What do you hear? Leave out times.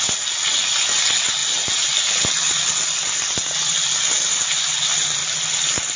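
Katla fish pieces frying in hot oil in a wok.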